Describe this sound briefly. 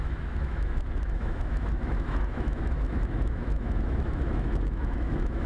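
Steady loud rumble and rush of road and wind noise inside a Quest velomobile's shell, riding fast on a wet road in the rain.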